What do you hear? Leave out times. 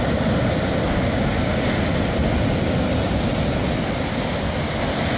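Sea waves breaking on a sandy beach and foam washing up the shore.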